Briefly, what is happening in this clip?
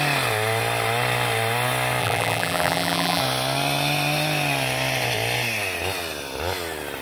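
Petrol chainsaw cutting into a tree trunk.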